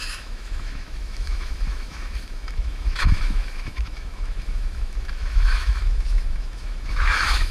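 Skis swishing and scraping over snow through a series of turns, the longest scrape near the end, over a steady low rumble of wind on the microphone. A single sharp knock about three seconds in.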